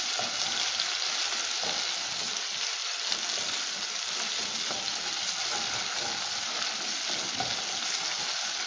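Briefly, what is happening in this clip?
Tomato paste and garlic frying in hot oil in a saucepan: a steady sizzle, with occasional faint scrapes of a wooden spoon stirring it.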